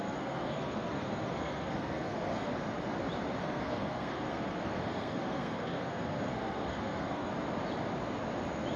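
Steady rushing of a distant mountain river down in the gorge, with a small bird giving short high chirps about once a second.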